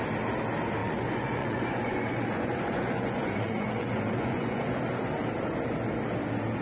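JR East E233-3000 series electric train rolling slowly past along the platform as it arrives, its wheels and running gear giving a steady running noise with a few faint whining tones.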